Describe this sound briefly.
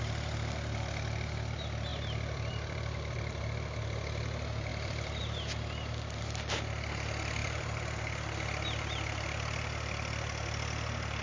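Sonalika DI 47 4x4 tractor's diesel engine running steadily while it pulls a rotavator through flooded paddy mud, getting slowly quieter as the tractor moves away.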